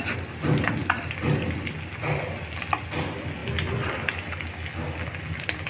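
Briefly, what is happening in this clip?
Hot oil sizzling around potato-filled flour-dough pastries as they deep-fry, a steady crackle with many small pops.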